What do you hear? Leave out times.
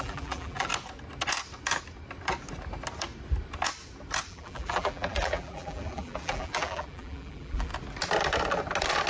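Hard plastic toy ambulance being handled: a steady run of sharp clicks and knocks from its plastic body and hinged doors.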